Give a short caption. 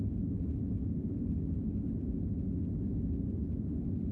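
Steady low rumble inside a Boeing 737's cabin, with the jet engines at idle thrust as the airliner taxis, before the take-off roll.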